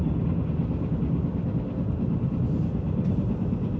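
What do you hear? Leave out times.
Steady rolling and running noise of a locomotive-hauled train, heard from inside a Taiwan Railway FPK10600 passenger coach running slowly.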